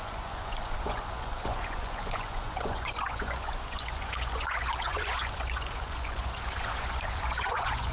East Bay Park, Traverse City, MI, USA - Freezing Ripples in February
Thursday afternoon on a winter's day. Minor water movement heard, near shore, with most of bay otherwise frozen. Airplane headed to/from nearby airport heard. Stereo mic (Audio-Technica, AT-822), recorded via Sony MD (MZ-NF810, pre-amp) and Tascam DR-60DmkII.
4 February 2016, 14:55